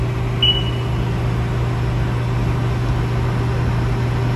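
Steady low electrical-mechanical hum of a powered-up Haas CNC lathe standing idle, its spindle stopped. A short, faint high tone sounds about half a second in and fades.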